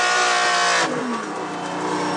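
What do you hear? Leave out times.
Twin-turbo Nissan 350Z (Z33) drift car's VQ V6 engine heard from inside the cabin during a drift run.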